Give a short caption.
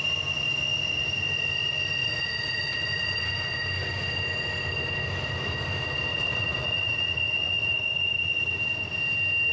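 Double-stack intermodal well cars rolling slowly through a sharp curve, their wheel flanges squealing against the rail in several steady high-pitched tones that shift and change, over a constant low rumble of the wheels.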